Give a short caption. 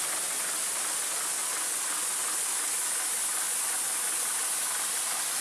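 Steady, loud rushing machine noise with a faint low hum underneath, unchanging throughout.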